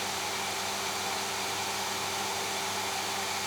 Sound effects > Objects / House appliances
250726 - Vacuum cleaner - Philips PowerPro 7000 series - Vacuum cleaner 1m away lowest setting (focus on all elements)
MKE600, cleaner, FR-AV2, Powerpro, Tascam, Shotgun-mic, Shotgun-microphone, aspirateur, vacuum, 7000, Hypercardioid, vacuum-cleaner, Vacum, Powerpro-7000-series, MKE-600, Single-mic-mono, Sennheiser